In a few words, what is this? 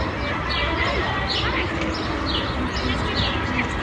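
bird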